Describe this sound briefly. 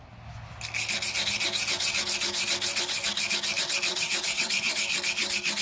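A chipping hammer knocks a couple of times on fresh stick-weld beads on a steel excavator bucket. After a short pause, a wire brush scrubs the welds with rapid back-and-forth strokes, cleaning off the slag left by the 6011 rod.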